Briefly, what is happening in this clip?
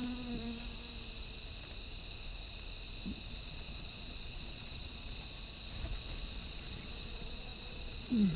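Night chorus of crickets: a steady, unbroken high trill, with faint lower tones coming and going beneath it.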